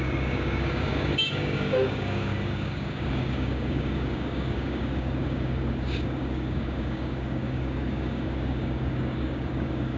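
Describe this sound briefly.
Suzuki Carry's engine running steadily while driving, heard from inside the cab.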